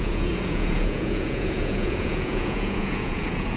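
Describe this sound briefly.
Mercedes-Benz intercity coach pulling away and passing close by, its rear-mounted diesel engine running with a steady low rumble.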